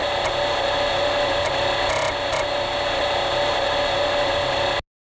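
Emulated TRS-80 floppy disk drive running while Disk BASIC loads: a steady mechanical whir with a hum and occasional sharp head-step clicks, cutting off abruptly about five seconds in as the drive stops.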